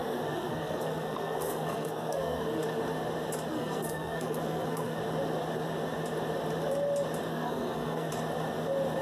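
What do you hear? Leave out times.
Dog growling in play while mouthing a hand through the bars of a wire crate.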